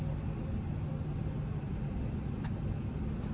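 Steady low rumble of a vehicle's engine and tyres heard from inside the cab while driving on a snow-covered highway, with a single light click about two and a half seconds in.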